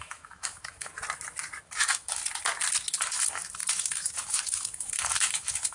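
Thin plastic wrapping crinkled and torn as a new ball bearing is unpacked by hand. A few scattered crackles at first, then dense crinkling from about two seconds in until just before the end.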